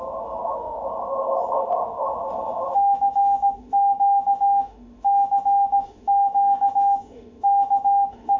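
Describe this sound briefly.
Amateur radio CW station: receiver hiss through a narrow CW filter.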